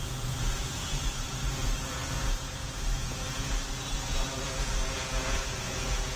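A multicopter's electric motors and propellers whirring steadily in flight, several steady tones that drift slightly in pitch, over an uneven low rumble.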